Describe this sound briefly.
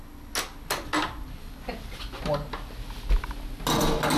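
Handling noise from a handheld camera on the move: scattered clicks and knocks.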